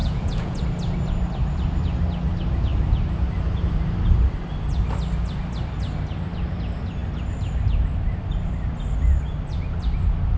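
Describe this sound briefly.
Wind buffeting the microphone as a steady low rumble, with several bursts of rapid, high ticking and a couple of single sharp clicks over it.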